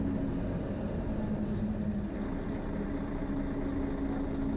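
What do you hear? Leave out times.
Mercedes-Benz Citaro Facelift city bus engine idling at a standstill.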